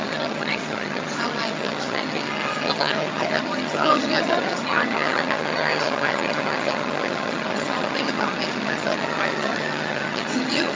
New York, City Hall Park, endless conversation.